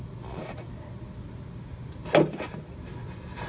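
A single sharp knock about two seconds in, over a low steady hum, with faint rustling from handling.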